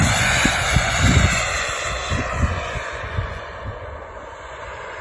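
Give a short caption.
Xicoy X45 model jet turbine whining as the RC Blaník glider flies past.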